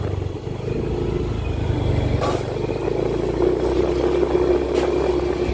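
Motorcycle engine running steadily at cruising speed, heard from on board the moving bike, with two brief clicks, one about halfway and one near the end.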